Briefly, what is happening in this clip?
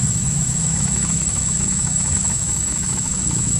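Steady outdoor ambience: a low, even rumble like a distant idling engine, under a constant high-pitched insect drone.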